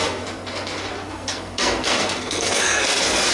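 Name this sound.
clattering objects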